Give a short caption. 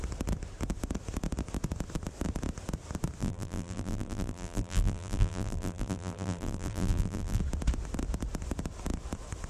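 Fireworks display: a dense, continuous crackle of many rapid pops, with deep booms now and then.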